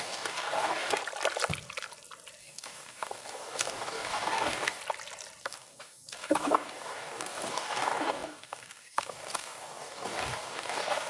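Hands squeezing and kneading a thick, wet slurry of marble powder and water: squelching and sloshing with bubbly trickles and small wet clicks, rising and falling in repeated swells.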